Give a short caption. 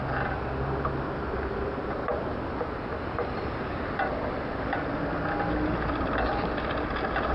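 City street traffic heard from a moving bicycle.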